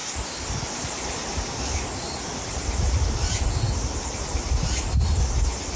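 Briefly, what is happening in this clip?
Wind buffeting the microphone in low, uneven gusts.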